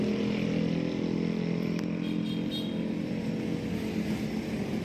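An engine running steadily at idle, with a sharp click about two seconds in.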